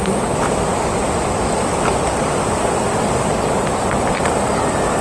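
Steady rushing of a shallow river flowing over stones, with a thin, high, steady insect drone above it and a few faint clicks.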